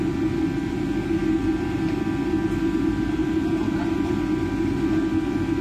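Steady, loud drone of a commercial kitchen's ventilation, most likely the exhaust hood fan, with a few faint steady whining tones above it.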